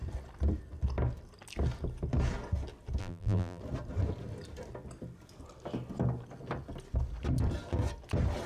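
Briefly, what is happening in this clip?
Close-up eating sounds of two people eating rice with sambal by hand: wet chewing and mouth sounds, and fingers gathering sticky rice across a metal tray, with many small irregular clicks.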